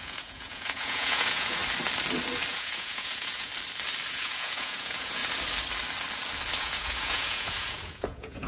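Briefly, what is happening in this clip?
Shredded hash-brown potatoes frying and sizzling in a cast-iron skillet, turned with a metal spatula.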